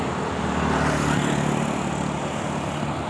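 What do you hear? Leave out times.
Motorcycle and scooter engines running as they pass on the road.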